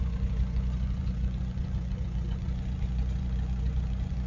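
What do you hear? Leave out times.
Isuzu Crosswind's engine and drivetrain running steadily with the wheels off the ground and the drive shaft spinning, a loud, even low drone. It is a dry run to check the drive shaft for imbalance.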